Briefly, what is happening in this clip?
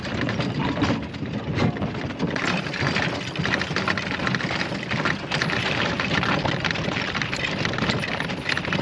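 Horse-drawn wagon rolling over dry, rough ground.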